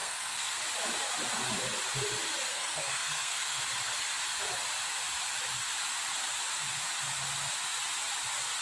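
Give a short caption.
Small waterfall pouring down a rock face, heard as a steady rushing hiss.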